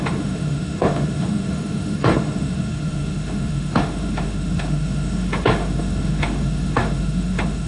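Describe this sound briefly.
Slow footsteps on a hard floor.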